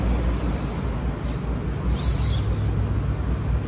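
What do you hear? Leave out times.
Axial SCX24 micro RC rock crawler driving over rocks.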